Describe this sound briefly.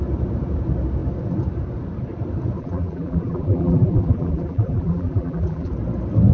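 Steady low rumble of road and engine noise inside a moving car's cabin, its tyres running on a wet highway.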